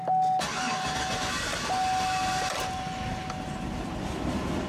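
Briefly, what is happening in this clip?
Chevy Suburban V8 cold-started.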